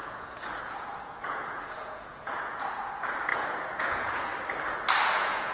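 Table tennis rally: the ball clicking off bats and the table about twice a second, each hit echoing in a large hall.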